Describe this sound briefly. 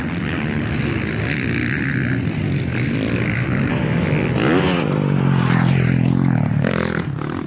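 MX1-class motocross bike engines revving around the dirt track, the pitch climbing and falling again and again, with more than one engine overlapping at times.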